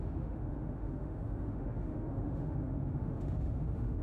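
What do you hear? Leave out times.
Car cabin road noise while driving: a steady low rumble of engine and tyres on the road, heard from inside the car.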